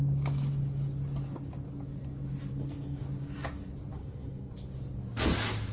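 Small electric motor of a battery-operated Trumpet Monkey toy running with a low, steady hum, with faint clicks from its mechanism. About five and a half seconds in there is a short, loud rush of noise.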